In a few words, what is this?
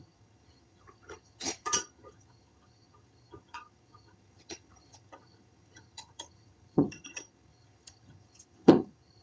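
engine block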